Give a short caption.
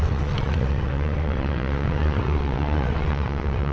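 Steady low outdoor rumble.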